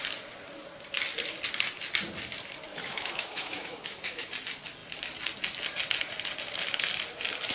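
A small Sazón seasoning sachet crinkling as it is handled and shaken out over a bowl of cornmeal. A dense run of crackly crinkles starts about a second in.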